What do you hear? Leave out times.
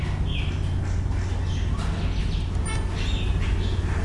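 Computer keyboard typing and mouse clicks over a steady low hum, with birds chirping in the background.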